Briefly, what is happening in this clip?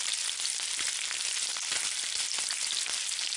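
Eggs frying in a hot pan: a steady sizzling hiss with irregular crackling pops.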